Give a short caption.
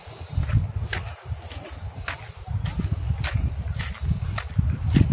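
Wind rumbling in gusts on the microphone.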